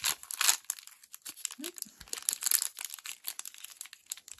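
Crinkly foil-lined candy wrapper of a chocolate-covered marshmallow bear being torn and pulled open by hand: dense crackling and tearing, busiest in the first second, then sparser crinkles.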